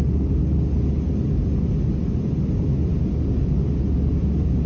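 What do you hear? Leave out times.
Steady low drone of an airliner's jet engines and rushing air, heard inside the passenger cabin in cruise.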